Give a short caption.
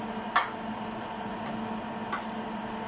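Milling machine spindle running with a steady hum.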